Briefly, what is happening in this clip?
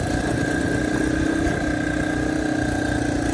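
Yamaha dirt bike's engine running steadily under way, with brief dips in the engine note now and then as the throttle eases off.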